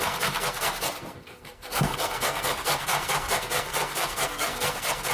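Carrot being grated on a stainless-steel box grater: quick rasping strokes, about four a second. The grating stops briefly a little over half a second in, then resumes with a knock.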